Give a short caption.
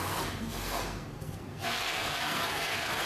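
A few rasping scraping strokes, a tool drawn by hand over a workpiece.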